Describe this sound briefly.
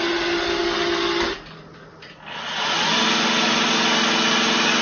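iRobot Roomba i7+ robot vacuum starting up.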